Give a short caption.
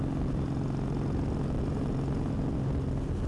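Touring motorcycle engine running steadily at highway cruising speed, heard from the rider's seat over a constant rush of wind and road noise.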